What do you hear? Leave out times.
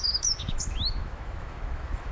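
A small songbird singing: a quick jumble of high twittering notes with a few downslurred whistles, over a low background rumble.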